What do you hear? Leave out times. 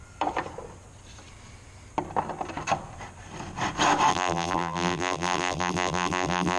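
Back saw cutting across a wooden block in a plastic miter box.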